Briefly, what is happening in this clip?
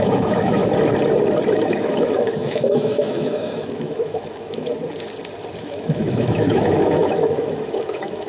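Scuba diver breathing through a regulator, five breaths.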